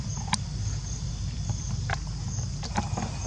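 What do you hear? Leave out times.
Outdoor ambience.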